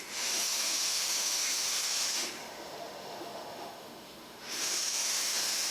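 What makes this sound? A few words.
vape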